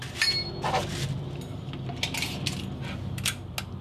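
Clicks and short rattles of a tape measure being picked up and its blade pulled out, with a sink drain fitting handled against it; the loudest clicks come about half a second in and again near the end.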